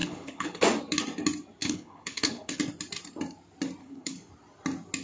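A closed metal pressure cooker full of freshly popped popcorn being shaken by its handle, the popcorn and lid rattling in a quick run of irregular clicks and knocks. The shaking is done to check that no kernels are left unpopped.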